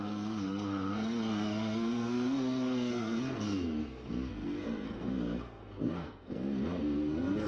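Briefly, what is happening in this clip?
Enduro motorcycle engine revving hard under load on a steep climb, its pitch rising and falling constantly with the throttle.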